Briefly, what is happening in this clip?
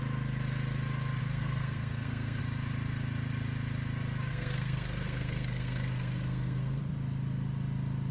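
AGT QH12R mini excavator's engine running steadily as the machine works, its note shifting slightly several times through the stretch.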